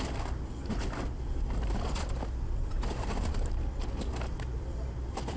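Excavator demolishing a brick building: a rapid, irregular jumble of clicks and knocks over a steady low rumble.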